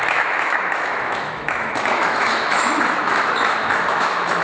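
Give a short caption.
Table tennis ball clicking sharply off bats and table during rallies.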